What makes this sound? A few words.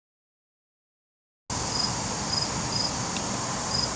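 insects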